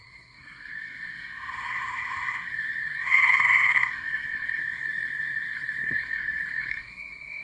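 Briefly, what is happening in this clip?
Gray treefrogs calling.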